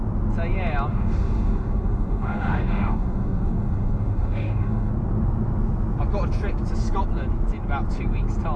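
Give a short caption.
Steady low drone of a Mk7 Volkswagen Golf R's turbocharged four-cylinder engine and road noise, heard inside the cabin while driving, under a man's talking.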